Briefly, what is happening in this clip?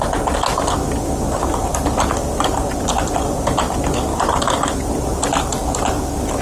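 Computer keyboard keys clicking as a word is typed: irregular single keystrokes.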